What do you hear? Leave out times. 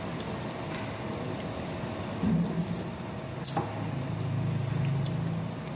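Steady restaurant background noise.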